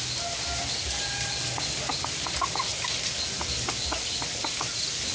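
Chickens clucking faintly: a quick run of short clucks about one and a half seconds in, then a few more spaced out toward the end.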